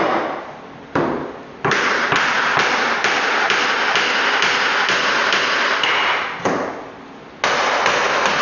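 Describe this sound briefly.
A hammer tapping a wooden block against oak tongue-and-groove floorboards to drive the strips tight together.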